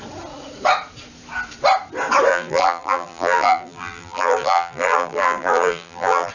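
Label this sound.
dog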